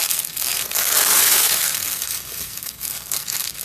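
Clear plastic bag crinkling as a rolled canvas is slid out of it. The crinkling is loudest for the first couple of seconds, then settles into quieter rustles and small clicks.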